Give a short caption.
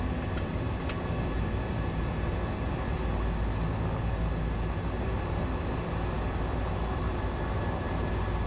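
Cessna 208B Caravan's Pratt & Whitney PT6A turboprop engine and propeller running steadily.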